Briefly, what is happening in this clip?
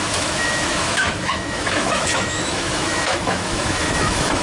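Komatsu PC200-8 excavator's engine running as it crawls down off a self-loader truck, its steel tracks clanking and knocking irregularly on the steel deck and ramps.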